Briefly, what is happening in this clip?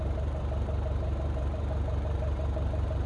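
Dresser 100G track loader's engine idling steadily.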